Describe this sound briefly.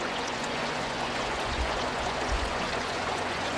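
Shallow stream running over stones, a steady, even rush of water.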